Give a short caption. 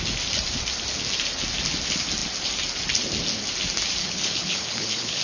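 Heavy rain falling steadily on trees and ground: a dense, even hiss of drops with fine pattering. A few brief low rumbles come through now and then.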